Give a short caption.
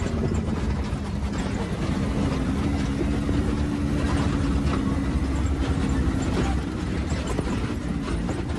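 Can-Am off-road vehicle's engine running as it drives along a rocky dirt trail, with a low rumble throughout.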